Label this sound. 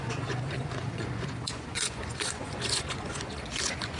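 chewing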